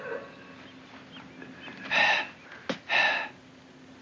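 A man breathing hard, winded after a fight: two loud, hoarse breaths about a second apart in the second half, with a short sharp click between them.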